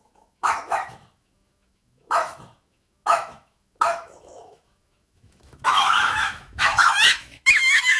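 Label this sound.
dog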